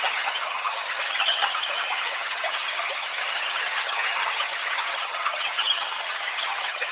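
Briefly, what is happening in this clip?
Steady trickling and running of a small stream.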